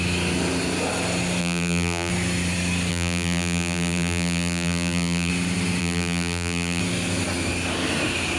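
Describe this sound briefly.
Self-serve car wash high-pressure wand spraying, over the steady hum of the wash pump; the hum shifts pitch slightly a couple of times.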